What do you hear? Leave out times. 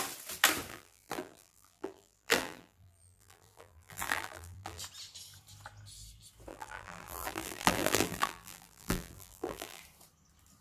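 Clear plastic packaging crinkling and rustling while vacuum parts are unwrapped and handled in a cardboard box, with scattered knocks of cardboard and hard plastic parts being set down.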